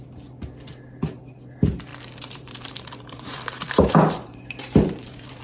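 A thin craft sheet crinkling and rustling as hands press and smooth clay flat on it over a stone countertop, with a few dull knocks about one and a half, three and a half and four and a half seconds in.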